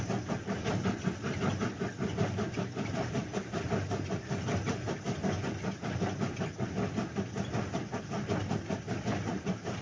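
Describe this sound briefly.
Heavy railway track-laying machine running steadily, its engine giving a loud, even, rattling drone that does not change.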